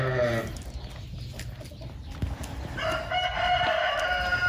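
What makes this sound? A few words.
rooster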